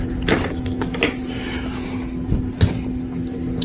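Hands working an e-bike battery cable connector loose: a few faint, separate clicks and handling noises over a steady low hum.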